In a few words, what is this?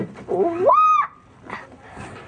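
child voice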